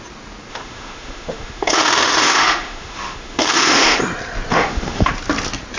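Air chisel hammering in two short bursts, the first about two seconds in and the second about three and a half seconds in. Its bit is driven against a seized Allen-head bolt in a water pump pulley to shock the bolt loose. A few scattered metallic knocks follow.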